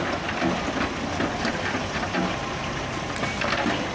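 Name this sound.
dump truck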